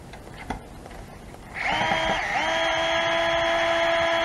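Small electric screwdriver motor whining as it backs out a screw, starting about two seconds in, hitching briefly, then running at a steady pitch.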